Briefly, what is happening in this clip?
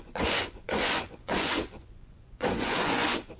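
A broom sweeping a floor.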